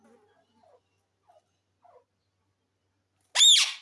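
Indian ringneck parakeet giving one loud, short screech near the end, its pitch rising and then falling, after a few faint soft sounds.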